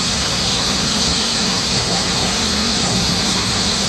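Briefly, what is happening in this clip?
Steady low hum of an idling engine, holding one pitch throughout.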